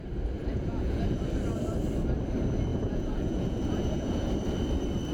Sound effects > Vehicles
Outdoor recording of a tram at the Helsinki Päärautatieasema tram stop. Captured with a OnePlus 8 Pro using the built‑in microphone.
vehicle, tram, rail